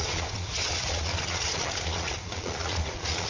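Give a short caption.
Pizza being pulled apart by hand on a paper-lined tray.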